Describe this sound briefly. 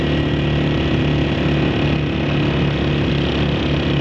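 Motorcycle engine running steadily while riding along a mountain highway.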